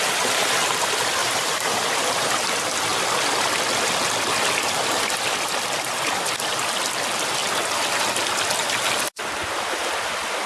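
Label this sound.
stream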